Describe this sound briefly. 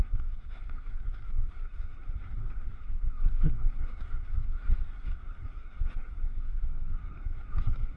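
Downhill mountain bike riding fast down a dirt-and-gravel trail: wind buffeting the microphone and the tyres rumbling over the stones, with a steady buzz throughout and scattered sharp clicks and knocks as the bike rattles over bumps.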